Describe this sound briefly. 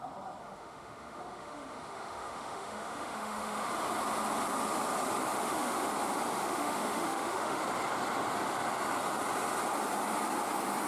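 Keihan 8000 series limited express train running through the station at speed without stopping.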